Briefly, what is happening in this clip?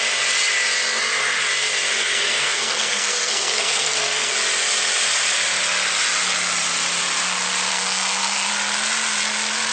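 Supercharged engine of a modified-class pulling tractor held at high revs under load through a pull, its pitch wavering slightly.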